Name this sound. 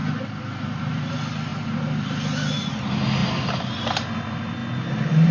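engine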